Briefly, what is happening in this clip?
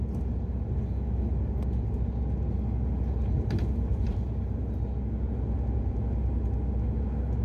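Inside an Alexander Dennis Enviro400 Hybrid double-decker bus on the move.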